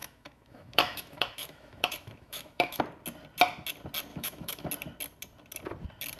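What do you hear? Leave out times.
Ratcheting wrench clicking in quick runs as it tightens the hose clamp that holds the air intake tube on the throttle body.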